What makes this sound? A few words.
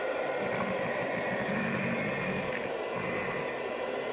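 hand mixer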